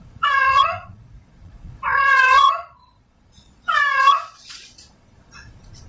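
Male cat in heat calling for a female: three loud meows, each under a second long, spaced about a second and a half apart.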